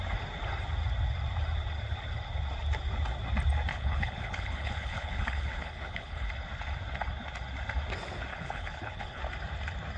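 Steady low rumble of wind buffeting the microphone, with a few faint scattered clicks.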